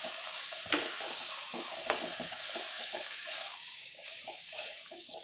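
Quail pieces sizzling in masala in a nonstick pan as a steel spoon stirs them, with the spoon scraping and clicking against the pan; a sharp click about half a second in is the loudest sound. The sizzle thins out in the last couple of seconds.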